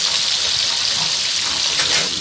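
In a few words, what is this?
frying fish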